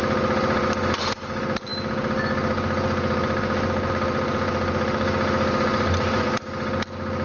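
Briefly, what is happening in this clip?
Hammer striking a punch against a steel forklift-engine connecting rod to stamp identification marks, sharp metal taps in small clusters of two to four. Under it, an engine runs steadily throughout.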